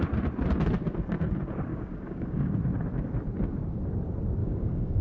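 Thunder in a storm: a crackling clap at the start, then a long low rumble that slowly eases.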